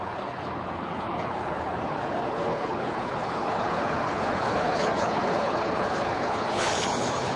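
City bus pulling in to the kerb and stopping, its engine and tyre noise growing a little louder. A short sharp hiss of air about six and a half seconds in, from the air brakes or the pneumatic doors as the bus halts and opens.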